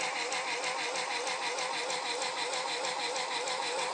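Electric motor of a battery-powered automatic male masturbator running, its single motor driving the telescopic thrusting and rotation: a steady whine with a slightly wavering pitch and a fast, even rattle, reading about 65 dB on a sound level meter held beside it. The device is shaking hard as it runs.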